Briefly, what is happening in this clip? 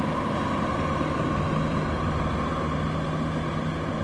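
Tractor engine running steadily under load in mud.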